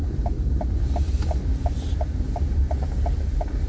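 A car's turn-signal indicator ticking evenly inside the cabin, about three short ticks a second, over low engine and road rumble as the car turns in slowly.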